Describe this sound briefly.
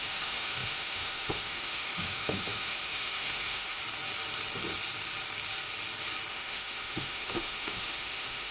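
Garlic chive flowers and sausage sizzling hard in a hot frying pan after a splash of water, the hiss starting loud and slowly dying down. A wooden spatula knocks against the pan now and then while stirring.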